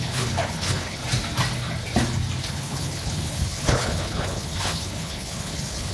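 Hands at kitchen food-preparation work: scattered short clicks and knocks of pots and utensils over a steady background of rustling and light water noise.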